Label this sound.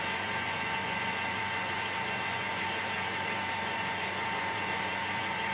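lathe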